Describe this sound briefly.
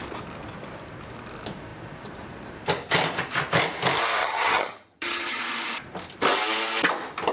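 Milwaukee cordless power tool running in short bursts as it drives bolts, among many sharp clicks and knocks of tools and metal parts being handled.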